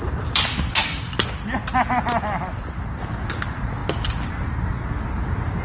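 Backswords clashing in a fencing bout: three sharp clacks over about a second, starting half a second in, then a few fainter clicks around four seconds.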